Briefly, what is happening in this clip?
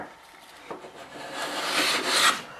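A hand plane takes a few strokes over an assembled wooden bridle joint to trim it flush.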